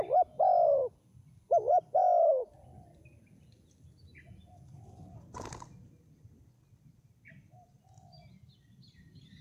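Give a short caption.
Spotted dove cooing.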